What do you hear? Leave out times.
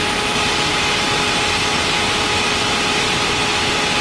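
Steady rushing noise with several steady whining tones inside a Boeing 747-200 full-flight simulator's cockpit: the simulator's reproduced jet-engine and airflow sound on final approach.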